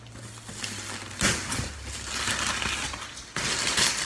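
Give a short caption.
Packaging rustling and crinkling in irregular bursts as a shipping box is rummaged through.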